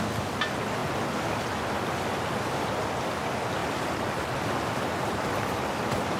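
Steady rush of flowing river water, with a single small click a little under half a second in.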